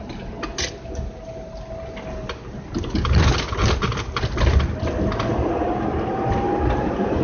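Inside a moving car: low road and engine rumble with scattered light ticks, and a few heavier low thumps about three and a half and four and a half seconds in.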